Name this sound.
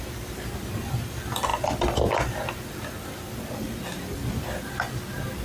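computer keyboard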